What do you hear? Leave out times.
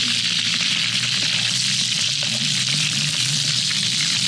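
Grasshoppers deep-frying in bubbling oil in a metal wok, a steady crackling sizzle, with a metal ladle stirring and scraping through the pan.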